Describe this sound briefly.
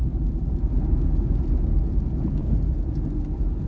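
Car interior noise while driving on a wet road: a steady low engine and tyre rumble.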